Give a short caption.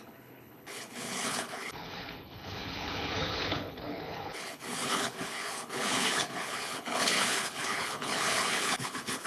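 Stiff plastic brush scrubbing loosened rust off an old Japanese nakiri blade in a tub of water after electrolysis, in repeated rubbing strokes.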